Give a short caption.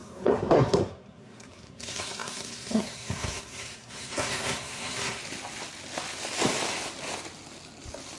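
A cardboard box being opened and handled.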